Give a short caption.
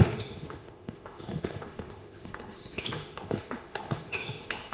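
Table tennis rally: the plastic ball clicking in quick succession off the rubber bats and the table, mixed with short squeaks of shoes on the court floor.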